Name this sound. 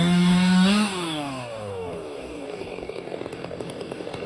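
chainsaw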